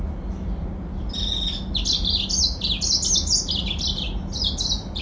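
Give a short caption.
Yellow-fronted canary (Mozambique canary) singing.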